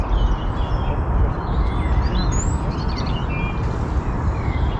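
Several small birds chirping and singing in short rising and falling calls, over a steady low rumble.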